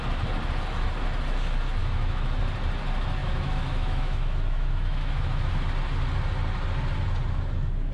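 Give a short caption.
Semi-truck's diesel engine running at low speed, heard from inside the cab as a steady low rumble.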